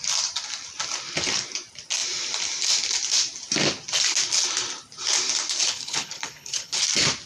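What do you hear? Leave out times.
Hard plastic toy helicopter parts being handled and pressed together as fins are fitted: irregular clicks, taps and knocks with some rustling.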